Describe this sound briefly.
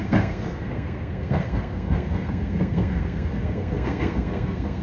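Keio Line electric commuter train pulling away from a station, heard from inside the car: a steady rumble of wheels on rail that grows slowly louder as it picks up speed.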